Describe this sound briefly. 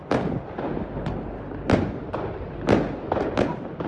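Fireworks and firecrackers going off from a fishing boat on the river.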